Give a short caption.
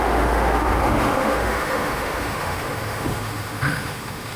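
Scallops au gratin in their shells sizzling on a hot baking tray just out of the grill.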